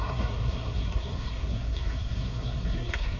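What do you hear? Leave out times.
Birds calling.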